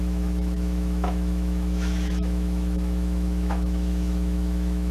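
Steady electrical hum with a few faint clicks of a plastic Lego minifigure being handled and set down on the table.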